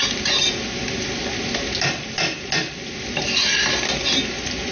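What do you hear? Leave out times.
A spoon scraping and clinking against a metal pot as a roux with onions and vegetables is stirred, over a steady frying sizzle.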